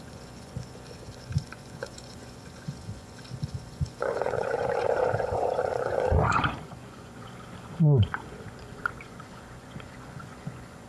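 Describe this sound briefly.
Underwater sound during a night spear dive.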